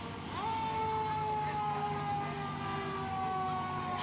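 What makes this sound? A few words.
fire truck siren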